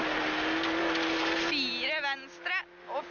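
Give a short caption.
Rally car engine heard from inside the cockpit, running hard at stage speed. Its pitch holds level for long stretches and drops a few times.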